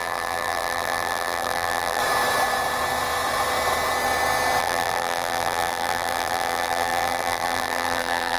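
Handheld electric heat gun running steadily, blowing hot air onto heat-shrink crimp connectors: a steady fan-motor whine over the rush of air.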